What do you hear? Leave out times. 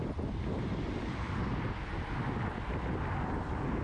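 Steady wind rumble on the microphone of a bike-mounted action camera while riding.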